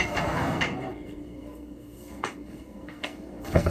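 A few light knocks and clicks of decorations being handled on a wooden countertop. The loudest is a short cluster of knocks near the end, as a gingerbread house ornament is taken hold of and shifted.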